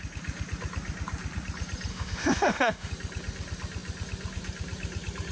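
Small engine idling with a steady, fast low putter. A short voice call cuts in briefly about two seconds in.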